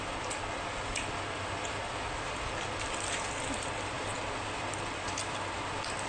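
Close-up eating sounds: soft wet chewing with scattered small mouth clicks, and fingers tearing a piece of fried luchi. A steady low hum runs underneath.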